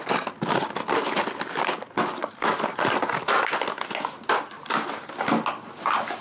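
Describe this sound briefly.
A plastic shopping bag crinkling and rustling as carded die-cast toy cars are handled and crammed into it, with many small irregular crackles and clicks of plastic and card.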